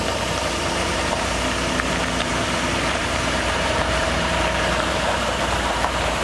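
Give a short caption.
International MaxxForce DT inline-six diesel engine running steadily with the PTO water pump engaged, under an even hiss of water spraying from the truck's spray heads and spray bar.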